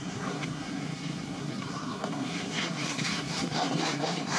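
Hacksaw cutting through PVC pipe: rasping strokes at about three a second, starting around the middle, over a steady low hum.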